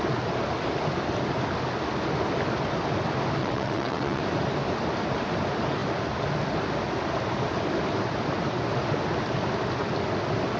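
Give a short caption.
River water flowing over its bed: a steady rushing noise that does not change.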